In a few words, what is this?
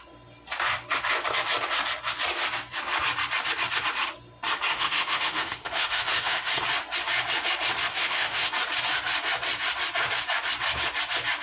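sandpaper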